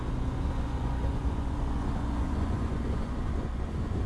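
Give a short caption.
BMW R 1250 GS boxer-twin engine pulling at road speed as the bike gathers speed from about 90 to over 100 km/h, under a heavy rush of wind noise on the microphone.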